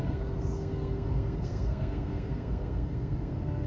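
Steady low rumble of a car driving along a road, engine and tyre noise heard from on board.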